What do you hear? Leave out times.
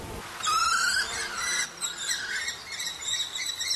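Common kestrels at the nest giving shrill, rapidly repeated trilling calls, each run opening with a short rising note.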